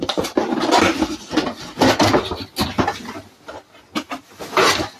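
Cardboard box being opened by hand: irregular scraping and rustling of cardboard and paper, with a few short louder scrapes and knocks.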